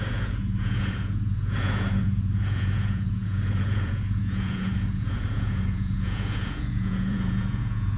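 Electric RC trainer plane in flight, its brushless motor and propeller buzzing steadily, with a faint thin high whine that rises in pitch about four seconds in.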